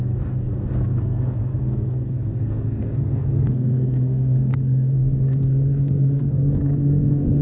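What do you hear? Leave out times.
Snowmobile engine running steadily under way.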